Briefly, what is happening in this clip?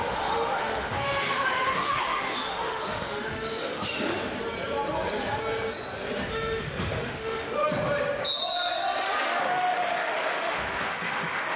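Basketball game sounds in a gym: the ball dribbling, sneakers squeaking on the hardwood floor and players calling out.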